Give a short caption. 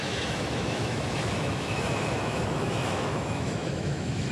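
Jet airliner engines.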